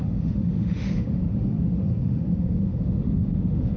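Steady low rumble of a Proton rocket's first-stage engines, heard from far off as the vehicle climbs toward maximum dynamic pressure.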